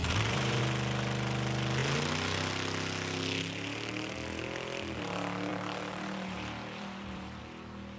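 A small homemade dragster's engine launching hard from the start line, its pitch climbing and dropping back about two and five seconds in as it shifts up. The sound fades as the car runs away down the track.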